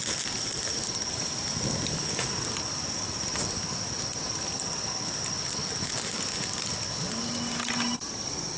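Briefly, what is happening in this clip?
Steady high-pitched insect drone, with scattered crackles and pops from a wood-ember fire roasting a spitted bird.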